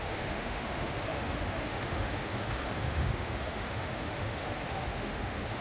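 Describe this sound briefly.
Steady rain falling on a wet flat roof and terrace.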